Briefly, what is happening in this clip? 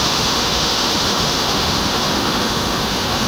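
Steady outdoor background noise, with no clear single source.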